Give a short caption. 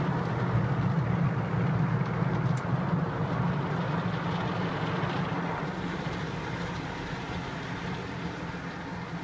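Automatic car wash heard from inside the car: rotating brushes and water spray beating on the windshield and body over the low hum of the wash machinery.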